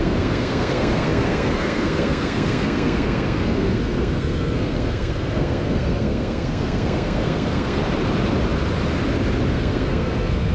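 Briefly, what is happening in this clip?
Small waves breaking and washing up a sandy beach in a steady surf wash, with wind rumbling on the microphone.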